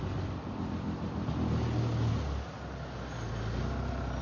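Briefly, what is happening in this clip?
Heavy lorry's diesel engine running as the truck comes up the road and stops.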